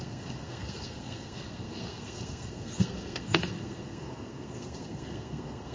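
Wind rumbling on the microphone, with small birds chirping briefly now and then and two sharp knocks about three and three and a half seconds in.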